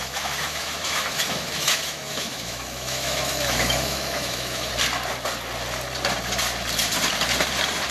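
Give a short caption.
Skid steer engine running under load, its pitch rising and falling, while wooden house framing cracks, splinters and crashes down under the machine in many sharp, irregular breaks.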